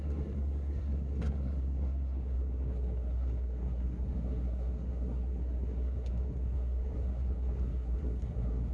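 Engine and road noise of a moving vehicle heard from inside its cabin: a steady low rumble, with one sharp click about a second in.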